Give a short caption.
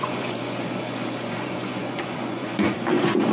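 Hot water pouring in a thin, steady stream onto chicken feet in a pot, the braising liquid for adobo.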